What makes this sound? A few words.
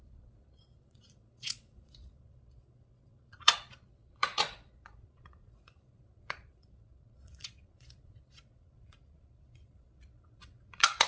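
slime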